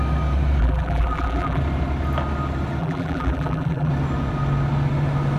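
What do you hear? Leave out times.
2017 Pierce Arrow XT fire engine's diesel idling with a steady low hum.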